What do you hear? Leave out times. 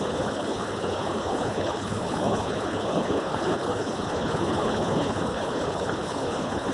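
Mutton karahi curry sizzling steadily in its oil in the karahi pan: the tomato masala, fried until the oil has separated, bubbles and spits as it cooks.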